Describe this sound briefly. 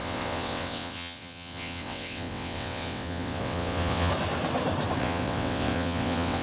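Freight locomotive air horn sounding two long blasts.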